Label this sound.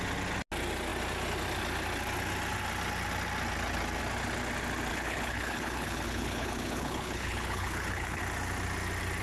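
tractor engine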